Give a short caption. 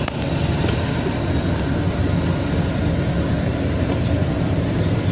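Suzuki Mehran's small three-cylinder engine running steadily at idle, heard from inside the cabin.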